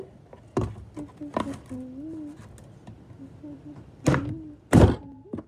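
Kitchen knife jabbing at the side of a clear plastic pop bottle, trying to pierce it: five sharp knocks and crackles of the plastic, the loudest two near the end, with a short strained hum in between.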